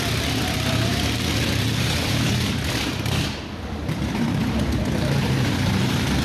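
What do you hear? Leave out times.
Vintage motorcycle engine running hard as it circles a wooden wall-of-death drum.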